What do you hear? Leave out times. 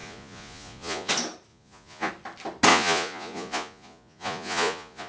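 Sheet-metal desktop computer case being bashed and wrenched apart: irregular metal clanks, scrapes and rattles of loose panels and parts.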